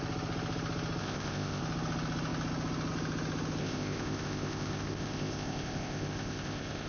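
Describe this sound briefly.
HINOTA RT 155 plus single-cylinder horizontal diesel engine running steadily with a fast, even chugging beat.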